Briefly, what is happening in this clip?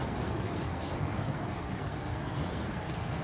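Steady low outdoor background rumble with faint, irregular light ticks scattered through it.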